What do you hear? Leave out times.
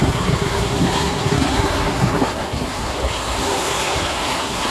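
Wind buffeting the microphone over the rush of choppy sea water.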